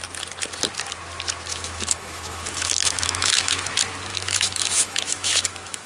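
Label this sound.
plastic bag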